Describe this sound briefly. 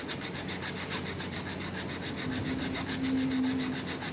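Steel blade scraping back and forth over bare skull bone in rapid, even strokes, scoring the outline along which the skull cap is to be cut.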